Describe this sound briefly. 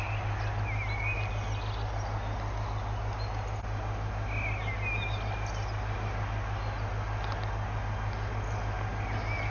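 Two coupled electric locomotives, E.405.014 leading, approaching slowly with a steady low hum. Birds chirp on and off throughout.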